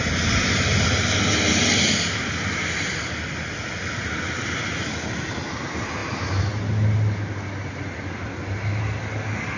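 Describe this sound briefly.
Road traffic from cars passing on a main road.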